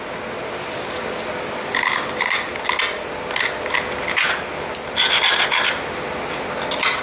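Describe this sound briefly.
Helgoland flint being knapped into a dagger: bursts of sharp, ringing clicks as the flint is worked, including one fast run of about a dozen.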